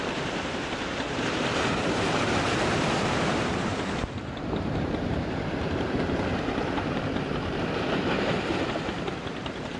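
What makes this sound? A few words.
sea waves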